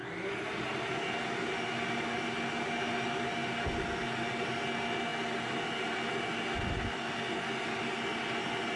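Electric stand mixer running steadily at speed, its wire balloon whisk beating egg whites in a steel bowl toward stiff peaks, with a steady motor whine over a whirring hiss. Two brief low thuds come about three and a half and six and a half seconds in.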